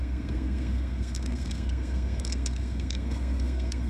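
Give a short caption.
A steady low rumble throughout, with scattered light clicks of glass marbles knocking together in the hands.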